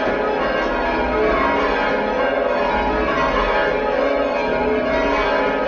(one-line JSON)
{"title": "University of Oxford, University Offices, Wellington Square, Oxford, UK - Oxford Society of Change Ringers ringing the bells down at the end of their ringing practice", "date": "2013-11-27 20:57:00", "description": "This was recorded inside the bell tower at Lincoln College, Oxford, where there are 8 bells, dating from the 1600s. They are not very big bells, and they sound very different outside the tower from inside it! I was at the bell-ringing practice of the Oxford Society of Change Ringers and I learnt that at the start of the practice all of the bells must be rung up (that is, they must be rung so that their 'mouths' are facing upwards;) and that at the end of the practice all of the bells must be rung down again (that is, they must be rung so that their 'mouths' are facing down.) I am only monitoring on laptop speakers, so it's hard to hear whether or not the recording preserves the same sense that I had while in the room, of the bells above us gradually turning over until they were ringing downwards, but that is what was happening in this recording.", "latitude": "51.75", "longitude": "-1.26", "altitude": "72", "timezone": "Europe/London"}